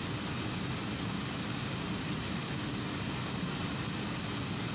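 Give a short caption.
White noise played by an Apple HomePod from its Ambient Sounds feature: a steady, even hiss that does not change.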